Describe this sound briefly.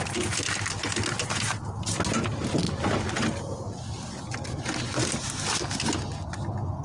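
Irregular clicks, taps and clatter of hands and tools handling parts in a car's engine bay, coming in short clusters.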